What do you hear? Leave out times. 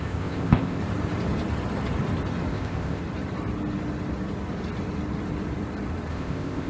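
A running escalator, heard while riding it up.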